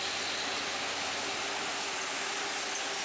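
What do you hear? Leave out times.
Large trucks driving past on a rain-soaked road: engines running with a low hum and tyres hissing on the wet surface, under a steady rush of rain.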